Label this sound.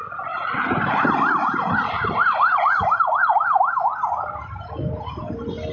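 siren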